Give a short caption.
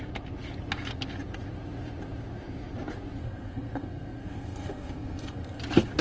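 Steady low hum inside a car's cabin, with scattered light clicks and taps from a hand-held phone being handled.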